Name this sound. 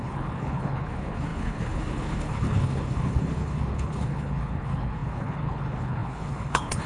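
metal parts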